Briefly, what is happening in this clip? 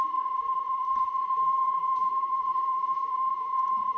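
NOAA Weather Radio warning alarm tone (1050 Hz) from a weather radio receiver.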